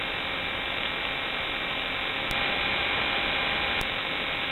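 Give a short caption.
Steady static hiss with a faint, even buzz of steady tones: the empty audio channel of an analog 5.8 GHz FPV video link.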